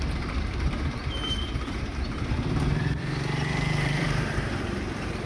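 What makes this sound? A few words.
vehicle engine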